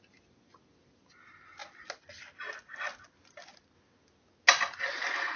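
Clear plastic packaging bag being handled: faint scattered crinkles and clicks, then a sudden louder rustle near the end lasting about a second.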